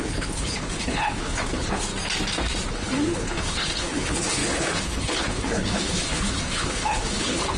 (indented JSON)
{
  "title": "frankfurt a. main, bergerstr, drugstore",
  "date": "2010-06-18 19:14:00",
  "description": "inside a busy drugstore in the morning time\nsoundmap d - social ambiences and topographic field recordings",
  "latitude": "50.13",
  "longitude": "8.71",
  "altitude": "128",
  "timezone": "Europe/Berlin"
}